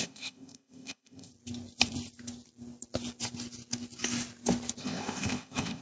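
Sheet of paper rustling and crackling as hands fold it and press the crease flat, in many short irregular crinkles and taps.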